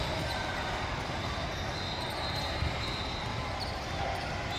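Basketballs bouncing on an indoor court during a youth game, thumping now and then over the steady chatter and din of a large, echoing hall. A thin high tone sounds for about a second in the middle and again near the end.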